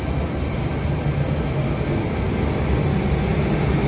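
V set double-deck electric intercity train departing, its carriages running past on the rails with a steady low rumble.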